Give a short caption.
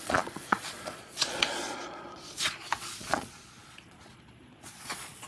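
Pages of a large hardcover art book being turned in quick succession by hand.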